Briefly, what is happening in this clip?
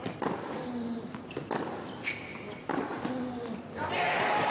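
Tennis rally on a hard court.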